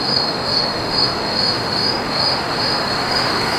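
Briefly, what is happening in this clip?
Steady high-pitched insect chirping in a rapid, even pulse, over a soft rushing noise that slowly swells and fades.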